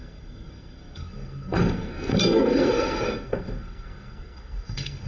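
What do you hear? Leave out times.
A plate with a fork set down on a desk.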